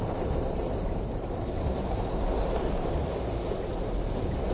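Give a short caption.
Steady rushing noise of floodwater churning around a vehicle moving through a flooded street, mixed with heavy monsoon rain and wind.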